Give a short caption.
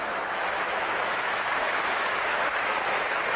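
Theatre audience applauding.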